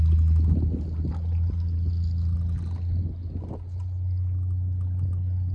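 Boat engine running with a steady low hum that eases and shifts slightly in pitch about three and a half seconds in, with water splashing and gurgling against the hull.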